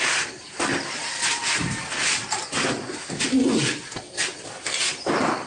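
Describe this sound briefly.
Fairly quiet stretch of faint, indistinct voices, with scattered small clicks and rustles.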